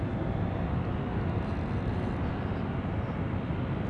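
Steady low rumble of distant engine noise, with a faint, even whine over it.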